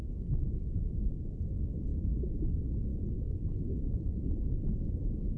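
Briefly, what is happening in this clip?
Muffled underwater sound picked up through a camera's waterproof housing: a steady, dense low rumble of moving water, with a few faint scattered clicks.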